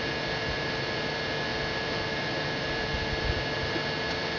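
Cooling fans of a Longer LK4 X 3D printer running steadily: an even whirring hiss with a few constant whining tones and no motor movement.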